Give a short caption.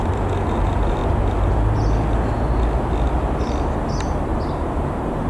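Single-piston-engine Robin R3000 light aircraft flying overhead: a steady, even drone with no change in pitch.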